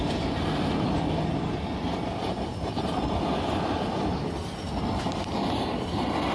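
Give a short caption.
Steady rushing roar of a heating tool playing on a thick steel car body panel to heat it for dent pulling, with a few brief dips in level.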